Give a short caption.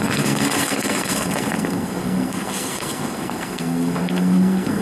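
Newspaper rustling and crinkling as it is handled and folded.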